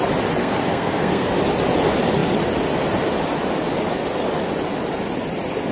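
Sea surf washing and breaking over shore rocks: a steady rush of water, swelling a little about one and a half seconds in and easing toward the end.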